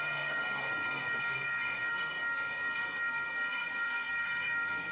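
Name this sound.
crossing bell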